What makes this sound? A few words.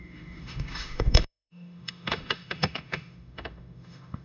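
metal clank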